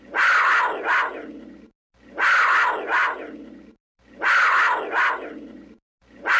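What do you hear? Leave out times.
A big cat's call, billed as a panther.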